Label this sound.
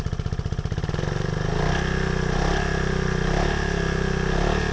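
scooter exhaust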